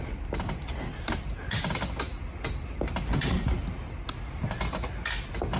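Flathead screwdriver prying a silicone-lubricated rubber isolator up out of a Tesla Model 3/Y strut top hat: irregular small clicks and scrapes of the blade against the metal housing, with a louder cluster of knocks near the end.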